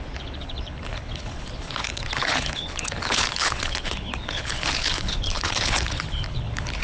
river Drava, Dvorjane - gravel walk, spring
Starše, Slovenia, 10 May 2015